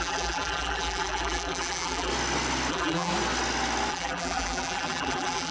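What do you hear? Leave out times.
Massey Ferguson 385 tractor's four-cylinder diesel engine running hard with a steady drone and a few short knocks.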